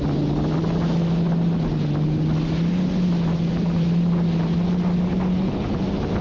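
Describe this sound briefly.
Jet ski engine running at speed, its pitch rising and falling with the throttle, over wind buffeting the microphone and the rush of water and spray.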